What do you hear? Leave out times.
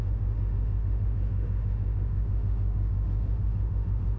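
EMD SD40-3 diesel-electric locomotive, with its 16-cylinder two-stroke EMD 645 engine, running with a steady low rumble while the train is under way.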